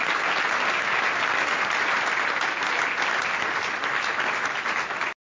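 Audience applauding steadily, the sound cutting off abruptly near the end.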